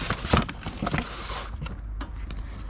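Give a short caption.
Cardboard packaging handled by hand: box flaps opened and an inner cardboard tray slid out and unfolded, with irregular rustling and scraping and small knocks.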